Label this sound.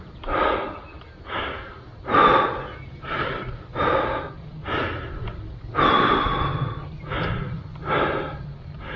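breathing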